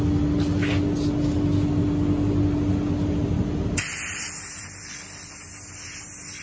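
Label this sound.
air blow gun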